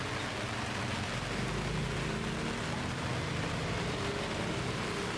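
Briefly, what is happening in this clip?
Heavy rain falling, a loud, steady hiss, with a low hum underneath.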